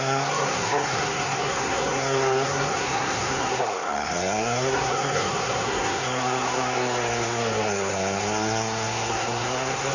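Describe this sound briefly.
Stihl 070 two-stroke chainsaw running at full throttle while ripping lengthwise through a log.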